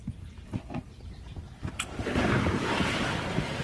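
A plastic reptile tub sliding along a rack shelf, a scraping rush that follows a sharp click about two seconds in, with a few faint clicks and knocks before it.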